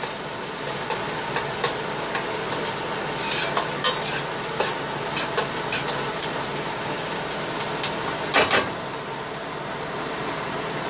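Diced onions sizzling in oil in a pot, stirred with a metal spoon that scrapes and clicks against the pot now and then, with two louder knocks about three-quarters of the way through.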